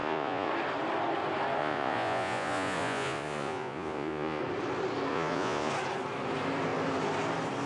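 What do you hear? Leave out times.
A field of IMCA Modified dirt-track race cars running flat out, their V8 engines loud and continuous, with the pitch rising and falling over and over as cars pass and accelerate off the turns.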